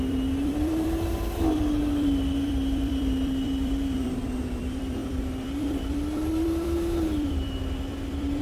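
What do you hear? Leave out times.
A motor vehicle's engine revving.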